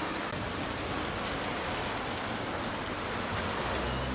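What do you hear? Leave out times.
City street traffic: vehicle engines running and passing, buses among them.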